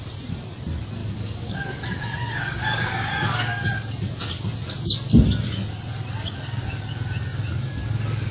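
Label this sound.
rooster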